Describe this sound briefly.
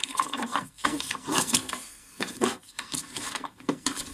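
Hands feeding a thin camera cable through an opening in a car's sheet-metal boot lid and handling a clear plastic number-plate lamp housing: irregular rubbing, rustling and light clicks.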